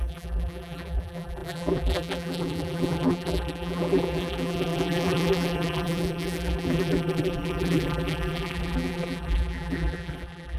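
Off-road 4x4 SUV's engine labouring at low speed as it crawls up a steep rutted dirt gully, pulling harder through the middle, with a few sharp knocks from the wheels on the ruts and stones.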